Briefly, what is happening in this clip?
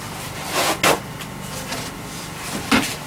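Soft handling noises of painting supplies on a worktable: a few light knocks and rustles.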